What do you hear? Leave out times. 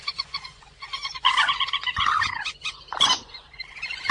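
Recorded calls of the cuốc biển, a rice-paddy waterbird of the rail family, used as a trapping lure: a dense run of rapid, repeated calls with several voices overlapping, broken by a few short sharp notes.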